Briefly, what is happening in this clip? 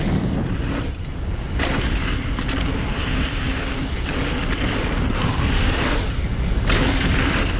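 Wind rushing over the microphone and mountain-bike tyres rolling on a dirt trail during a fast descent, with scattered knocks and rattles from bumps.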